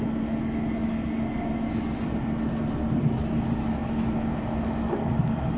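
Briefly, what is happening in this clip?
Inside a moving KHI C151 metro train: the car's steady running hum.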